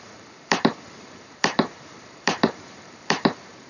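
Computer mouse button clicked four times at a steady pace, about one click a second, each a quick double tick of press and release. Each click places an anchor point with Illustrator's Pen tool.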